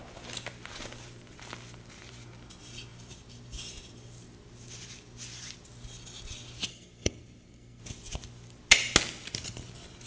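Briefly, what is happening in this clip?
Hands crushing and crumbling pink reformed (paste-and-powder) gym chalk blocks in loose chalk powder: steady crunching and crackling, broken by several sharp snaps as pieces of block break off.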